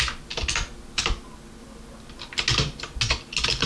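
Typing on a computer keyboard: a few scattered keystrokes in the first second and a half, a short pause, then a quick run of keystrokes about three seconds in.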